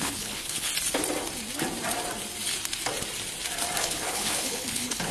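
Chicken leg quarters sizzling on a hot grill grate as they are turned over with metal tongs, with a few short scrapes and clicks of the tongs on the grate.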